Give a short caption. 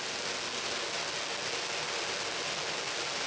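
Smokeless stage waterfall firework burning, a steady even hiss as it pours a curtain of sparks.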